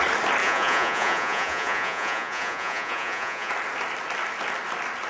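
Audience applauding, a dense steady clapping that is loudest at the start and slowly tapers off.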